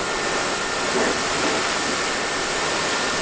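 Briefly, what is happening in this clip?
Pressure-washer jet spraying water onto a car body, rinsing off the foam, with a steady hiss.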